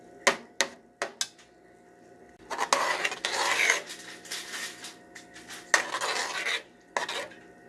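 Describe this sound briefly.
A spoon scraping and stirring in a metal pot of thick chili, in repeated strokes with short pauses and an occasional sharp clink of metal.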